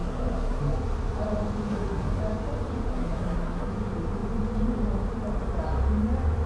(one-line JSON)
{"date": "2011-07-12 16:53:00", "description": "Florac, Bees & Radio on a balcony.\nAfter the 15 km walk.", "latitude": "44.33", "longitude": "3.59", "altitude": "550", "timezone": "Europe/Paris"}